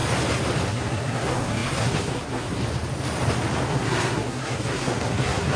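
Sea water rushing along a ship's hull, with wind, swelling and easing, over a steady low rumble.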